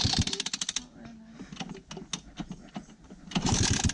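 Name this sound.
dirt bike engine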